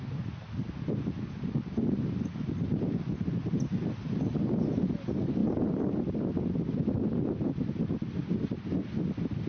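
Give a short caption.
Gusting wind buffeting the microphone.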